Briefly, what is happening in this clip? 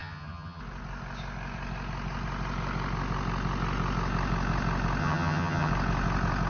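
Diesel pickup truck engine idling steadily just after a cold start, its glow plugs still switched on.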